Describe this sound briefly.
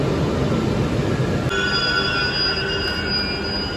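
Paris RER double-deck commuter train running along an underground platform, a loud steady rumble.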